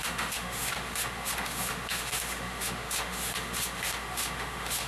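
A deck of tarot cards being shuffled by hand: a string of soft, irregular card flicks and slaps as the cards slide through the hands.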